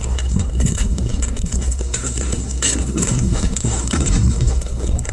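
Twig fire crackling in a small folding wood-burning camp stove: scattered sharp pops and ticks over a low steady rumble.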